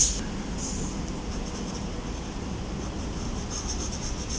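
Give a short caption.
Pencil scratching on paper in runs of short drawing strokes, coming and going with brief pauses, faint throughout.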